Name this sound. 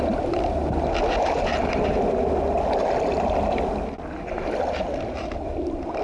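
lapping water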